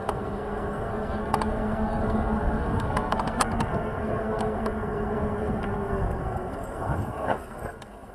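Riding a Lankeleisi X3000 1000 W e-bike: wind rushing over the microphone and tyre noise on tarmac, with a steady electric-motor hum that fades out about six seconds in. Scattered small clicks and rattles from the bike run through it.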